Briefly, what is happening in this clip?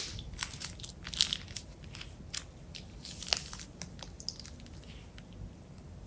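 Plastic piping bag crinkling and crackling as it is squeezed and crumpled in the hand.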